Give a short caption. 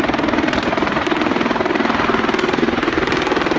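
MV-22 Osprey tiltrotor in helicopter mode, its two proprotors and turboshaft engines giving a loud, steady drone with low tones as it flies overhead on its landing approach.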